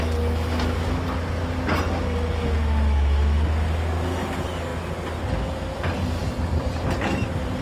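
JCB tracked excavator's diesel engine running under load with a steady low drone and a whine, while its arm swings and the bucket is lowered into the pit. A few sharp knocks sound along the way, and the drone swells about two and a half seconds in before easing off.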